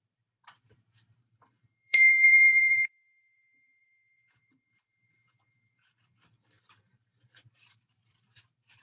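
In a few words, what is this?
beep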